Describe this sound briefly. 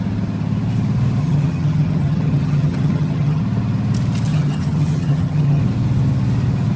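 A vehicle engine running steadily with a low drone.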